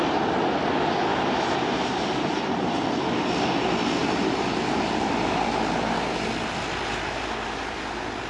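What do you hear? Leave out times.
De Havilland Canada Dash 8-100 twin turboprop (Pratt & Whitney Canada PW120-series engines) rolling along the runway after landing, a steady propeller and engine hum.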